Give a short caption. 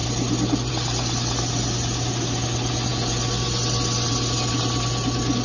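Drill press running steadily with a 180-grit sanding disc on the bottom, sanding down a thin hardwood strip fed beneath it: a constant motor hum under an even sanding hiss.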